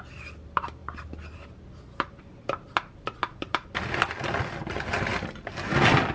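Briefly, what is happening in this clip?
Yogurt bowl being made in a glass mug: many small clinks and taps of a wooden spoon against the glass.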